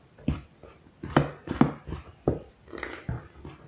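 A metal utensil stirring flour and water into bread dough in a plastic bowl, giving a run of irregular knocks and scrapes against the bowl, about two a second.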